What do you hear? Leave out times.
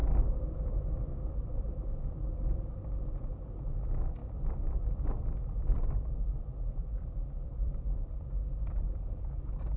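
Car driving slowly over rough, broken pavement, heard from inside the cabin: a steady low engine and tyre rumble.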